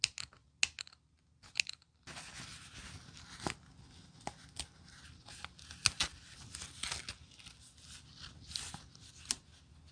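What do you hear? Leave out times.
Small steel scissors snipping through stitching thread on a bag's fabric lining.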